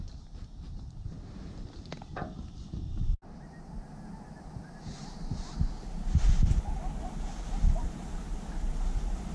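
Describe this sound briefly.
Coyotes calling in the distance: a faint chorus of wavering high cries, over low thumps and rumble.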